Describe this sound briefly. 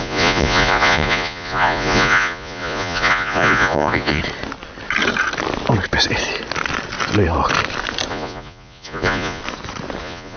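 Handling noises on the ice: scattered clicks, knocks and crunches from clothing and fishing gear being moved about, with low indistinct talk in places.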